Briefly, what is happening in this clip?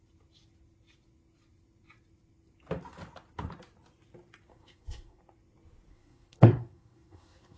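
Transmission fluid draining from a VW IRS transaxle through a grate into a bucket.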